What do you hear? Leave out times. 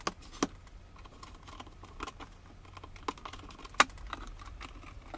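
Scattered clicks and knocks from hands and a tool working the perforated fibreboard back panel off a Unitra Diora Śnieżnik R502 table radio.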